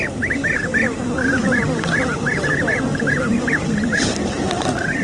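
A flock of birds calling without a break, with many short, arched calls several times a second.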